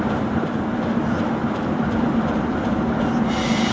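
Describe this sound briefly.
ChS2 electric locomotive standing with its train at the platform, running with a steady, even hum.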